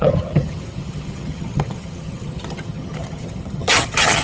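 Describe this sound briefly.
A wooden cutting board set down on a plastic cooler lid with a single sharp knock.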